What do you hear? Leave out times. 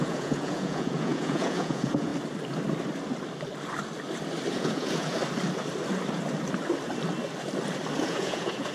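Small sea waves washing and splashing against shoreline rocks, a continuous uneven wash, with gusts of wind on the microphone.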